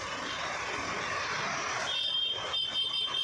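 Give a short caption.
Automatic sugarcane juice machine running steadily as juice pours from its spout into cups.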